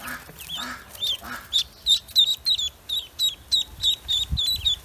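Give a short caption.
Pekin ducklings peeping: a fast, even run of short high-pitched peeps, continuing more scattered throughout.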